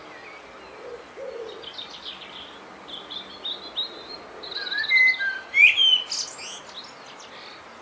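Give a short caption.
Wild birds singing.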